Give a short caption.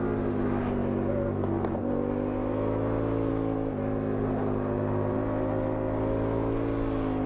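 Aprilia Tuono 1000R's V-twin engine under hard riding. Its pitch rises and falls continuously through the bends, with several abrupt drops as the rider shifts or rolls off. Wind rush sits under it.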